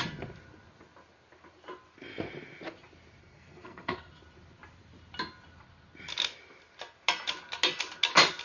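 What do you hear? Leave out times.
Sharp metallic clinks and knocks of steel parts and tools handled at a shop press, during control arm bushing work.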